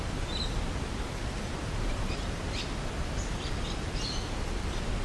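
Birds chirping faintly over a steady low outdoor background hiss, with a few short high chirps about half a second in and more between two and four and a half seconds in.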